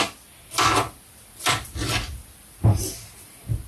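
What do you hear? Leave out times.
Knife cutting a nectarine into small pieces on a plastic chopping board: about ten short, uneven knocks as the blade goes through the fruit and hits the board.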